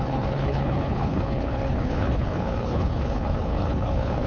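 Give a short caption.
Winged dirt kart's engine heard from onboard at racing speed, its pitch rising and falling over and over as it lifts for the corners and accelerates down the straights, over the rush of the track.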